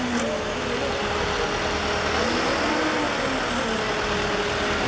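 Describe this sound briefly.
Diesel engines of large John Deere farm tractors running as they drive past in a procession.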